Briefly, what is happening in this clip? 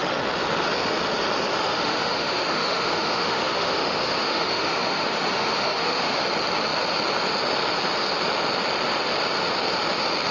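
Gas torch flame burning with a steady hiss, heating brass cartridge case necks to anneal them.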